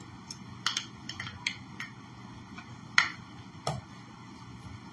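Clinks and taps of a utensil against a glass and the ice cream maker's bowl as soft ice cream is scooped and scraped off into the glass: about half a dozen sharp clinks, the loudest about three seconds in.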